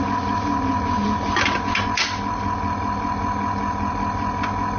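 Electric chocolate fountain running: a steady small-motor hum as it drives the melted chocolate up and over its tiers. A few sharp clicks come about two seconds in.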